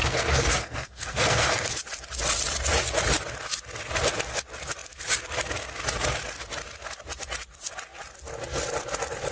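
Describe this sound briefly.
Zen Magnets neodymium ball magnets clicking and rattling as strands of them are handled and laid onto a magnet-ball structure, with dense irregular clicks as the balls snap into place.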